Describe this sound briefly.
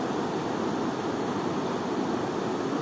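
Ocean surf breaking on a beach, heard as a steady, even rush of noise, mixed with wind.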